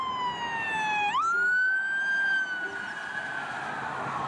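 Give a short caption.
Police car siren wailing.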